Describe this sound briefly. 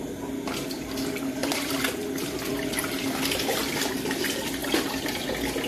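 Water poured from a metal bowl into a large aluminium pot of rice for jollof, with clinks and knocks of the metal bowl, pot and ladle over a steady low hum.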